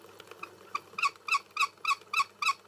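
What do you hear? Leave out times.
Braided fishing line being wound tight onto a spinning-reel spool.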